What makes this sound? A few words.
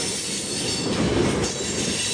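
freight train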